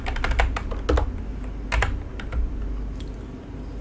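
Typing on a computer keyboard: a quick run of keystrokes in the first second or so, a sharper key press about two seconds in, then a few scattered taps.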